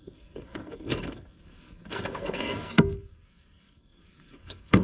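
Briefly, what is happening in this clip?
Irregular knocks, bumps and scrapes against a kayak as a freshly caught bass is handled and measured.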